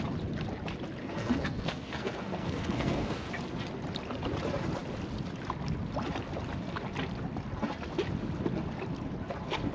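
Wind buffeting the microphone over small waves lapping and splashing against shoreline rocks, with many short irregular slaps and ticks.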